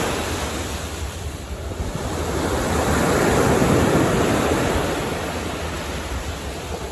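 Ocean surf breaking and washing up a sandy beach. The noise swells to its loudest about three and a half seconds in as a wave crashes, with wind rumbling on the microphone.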